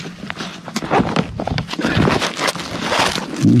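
Hands working a backpack: a nylon strap pulled through its plastic buckle, then rummaging in the pack's pocket, with scattered clicks and scrapes and a longer rustle of fabric and plastic wrapping in the second half.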